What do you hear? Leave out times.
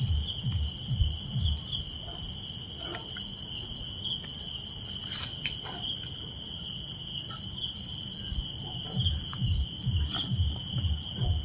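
Steady, high-pitched chorus of night insects, with a few faint scattered clicks and taps.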